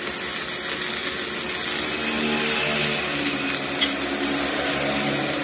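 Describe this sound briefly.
Stick (arc) welding: the electrode arc crackling and sizzling steadily as a bead is laid across the joint of a broken crankshaft.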